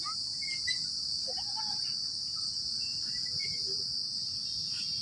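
Steady, high-pitched drone of an insect chorus, unbroken throughout, with faint scattered chirps over it.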